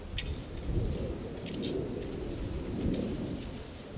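Wind rumbling unevenly on the microphone, with a few short, high chirps scattered through it.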